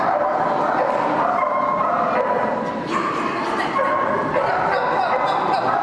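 A small dog barking and yipping over and over, with people's voices in the background.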